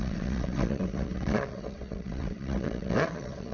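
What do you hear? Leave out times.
Motorcycle engine revved again and again, each rev swooping up and falling back in pitch.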